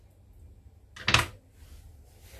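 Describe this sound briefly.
A few sharp knocks of a kitchen knife on a wooden cutting board among diced onion.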